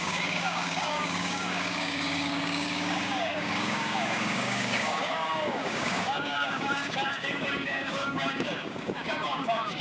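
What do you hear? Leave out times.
Monster truck engine running as the truck drives across the grass arena.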